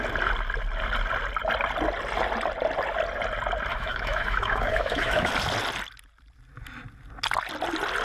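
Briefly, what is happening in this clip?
Water rushing past an action camera dipped in the sea behind a moving boat, heard as a steady muffled churning.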